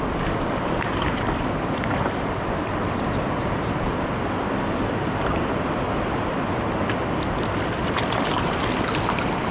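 Small stream rushing over stones: a steady wash of flowing water, with a few faint ticks scattered through it.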